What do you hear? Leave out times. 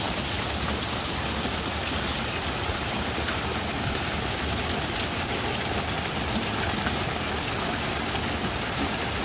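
Hail falling hard and steadily on a wooden deck, lawn and trees: a dense, even hiss made of countless small ticks.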